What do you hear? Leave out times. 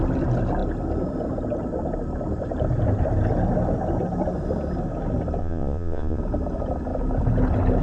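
Steady underwater rumble and bubbling from a surface-supplied commercial diver's air flow and exhaust, heard close to the helmet.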